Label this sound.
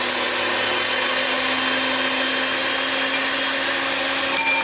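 pipe threading machine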